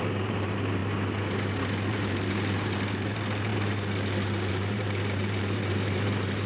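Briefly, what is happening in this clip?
Diesel injection pump test bench running steadily, its motor turning an inline diesel injection pump, with a low, even hum.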